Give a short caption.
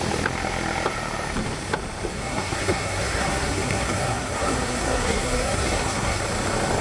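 Cessna 172's engine and propeller running at low power, heard from inside the cabin: a steady low drone with a hiss of air and rolling noise over it as the plane rolls along the runway.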